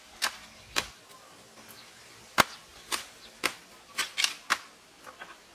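Machete chopping at dry bamboo stems: about ten sharp, separate strikes, roughly half a second apart, with a few quick pairs near the end and the loudest a little under two and a half seconds in.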